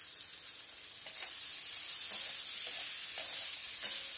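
Potatoes and tomato-onion masala sizzling steadily in a metal kadai, while a steel spatula stirs them, scraping and clicking sharply against the pan a few times.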